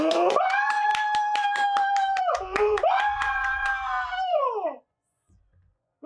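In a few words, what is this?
yelling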